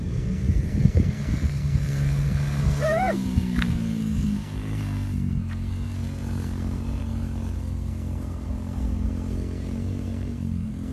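Monkey bike's small engine running steadily as it is ridden around, its note shifting a little and easing off about four seconds in. A brief rising-and-falling call cuts across it about three seconds in.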